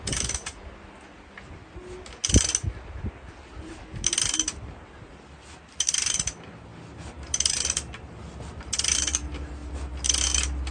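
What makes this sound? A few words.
ratchet wrench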